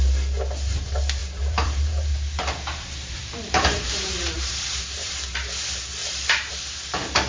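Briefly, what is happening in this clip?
Vegetables and bacon sizzling in oil in a frying pan as they are stirred, with a steady hiss and frequent short scrapes and taps of the utensil against the pan. A low hum runs underneath.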